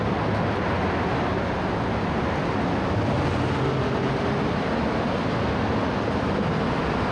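Steady rumble of city street traffic, swelling slightly about halfway through.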